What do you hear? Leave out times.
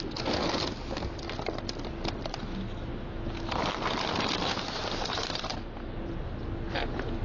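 Dry cereal pieces pouring and rattling between a plastic zip-top bag and a plastic food container, with the bag crinkling and small clicks as pieces hit the plastic.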